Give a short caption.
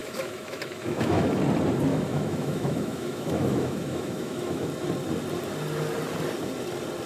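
Metal lathe turning a steel truck axle flange while a large twist drill in the tailstock bores out its centre, the drill cutting with a continuous grating noise and steady machine tones.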